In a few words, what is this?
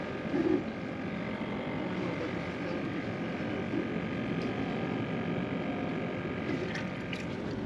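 engine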